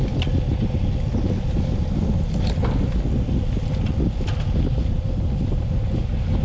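Wind rumbling steadily on the microphone, with a faint steady hum and a few light clicks.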